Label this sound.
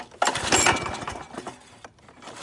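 lawn mower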